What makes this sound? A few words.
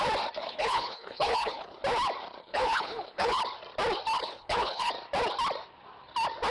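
dog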